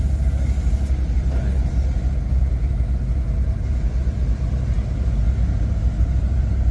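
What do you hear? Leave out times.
Truck engine running with a steady, deep low sound.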